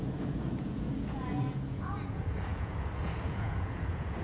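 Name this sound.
subway train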